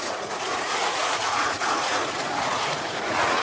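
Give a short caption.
Shovels scraping and scooping through sand and wet lime mortar as it is mixed by hand.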